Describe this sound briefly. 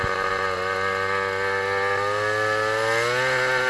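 Two-stroke engine of an MBK 51 moped (AV10 block with an ER1 cylinder, carburetion still being tuned) running under way.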